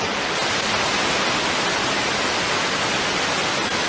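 Steady hiss of radio static from an air traffic control radio feed, heard between transmissions.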